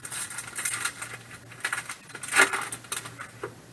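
Clear plastic trading card pack wrapper being torn open and crinkled by hand, a run of irregular crackles that is loudest about two and a half seconds in, with the cards being pulled out and handled.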